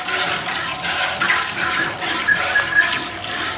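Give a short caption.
Milk squirting by hand from a cow's teats into milk already in a steel pail: a steady, quick run of short splashy squirts as the hands pull in turn.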